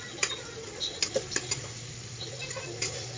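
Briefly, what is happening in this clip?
Cooking utensil stirring food in a pan, with a dozen or so irregular sharp knocks and scrapes of the utensil against the pan over a faint sizzle. A steady low hum runs underneath.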